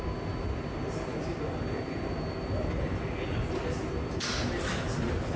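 Interior of an R188 New York subway car: a steady low rumble with a faint high steady whine, which cuts off about four seconds in, where a sudden loud hiss of air comes and fades over about a second as the train stops and readies its doors.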